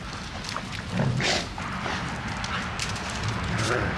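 Dobermans playing rough with each other, making dog sounds, loudest about one and a half seconds in.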